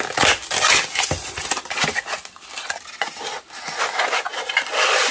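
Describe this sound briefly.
Cardboard Priority Mail shipping box being torn open by hand: irregular crinkling and ripping of cardboard and paper.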